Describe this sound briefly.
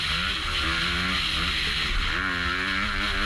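A 450 motocross bike's engine revving hard up and down through the gears under race throttle, its pitch rising and falling over and over, with heavy wind rush on the microphone.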